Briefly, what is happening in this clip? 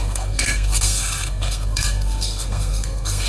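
Serrated knife sawing through sponge cake in short, irregular strokes, its blade now and then scraping against the metal ring pan and tray, over a steady low hum.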